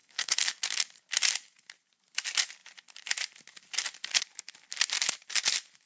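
YJ Chilong 3x3 plastic speedcube being turned fast during a solve: rapid clicking and clacking of the layers in quick runs of turns broken by short pauses.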